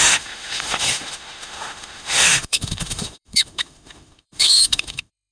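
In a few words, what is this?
animal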